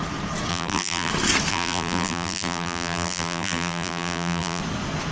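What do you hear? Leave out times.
Paper packaging rustling and a plastic supplement bottle clicking as the bottle is slid out of its carton and handled, with scattered sharp clicks and short scrapes.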